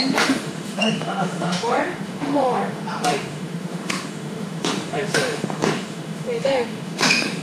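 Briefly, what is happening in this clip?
People's voices talking, with scattered sharp clicks and knocks throughout.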